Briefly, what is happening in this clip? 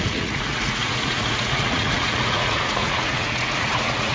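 Coated chicken wing pieces deep-frying in a wok of hot oil, a steady sizzle over a low hum.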